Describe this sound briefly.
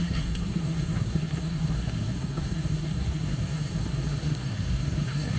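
Pot of water boiling over a wood fire: a steady low rumble.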